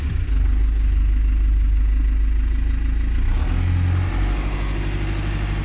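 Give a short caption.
New Holland TN95 FA tractor's diesel engine running from the cab.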